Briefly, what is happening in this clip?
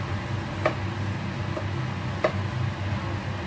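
Chef's knife knocking against a plastic cutting board a few times at uneven intervals while garlic is chopped, over a steady low hum.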